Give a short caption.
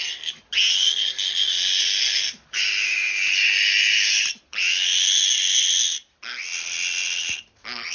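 Piglet squealing while held and handled.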